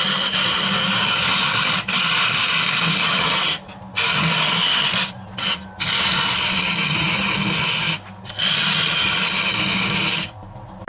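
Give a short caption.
Hand-held turning chisel cutting into wood spinning on an electric wood lathe: a steady scraping hiss, broken by several sudden brief gaps.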